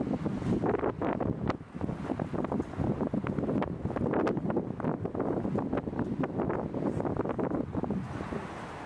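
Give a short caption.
Wind buffeting an outdoor microphone in uneven gusts.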